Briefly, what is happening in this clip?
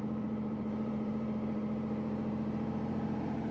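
Diesel engine of an asphalt paver running steadily as it lays asphalt.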